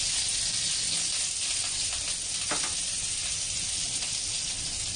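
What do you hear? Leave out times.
Potato chunks pan-frying in hot oil in a wok.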